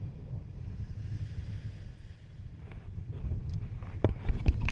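Wind buffeting the microphone over small waves washing in on a sandy beach, followed by a few sharp knocks near the end.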